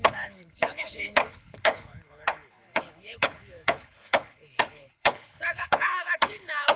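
Hammer driving nails into the wooden rafters of a roof frame: sharp, even strikes about two a second. Voices talk in the background, loudest near the end.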